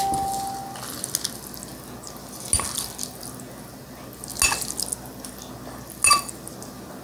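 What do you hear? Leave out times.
Close-miked eating: a metal fork clinking and scraping against a glass bowl while twirling noodles, with small mouth and chewing clicks.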